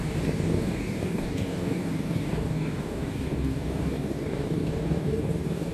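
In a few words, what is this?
motorcycle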